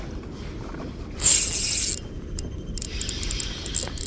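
Spinning reel being cranked to wind in line, with a run of quick mechanical clicks and a whirring hiss near the end, over a low steady rumble of wind. A loud short hiss about one and a half seconds in.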